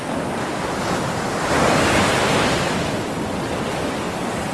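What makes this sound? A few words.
ocean waves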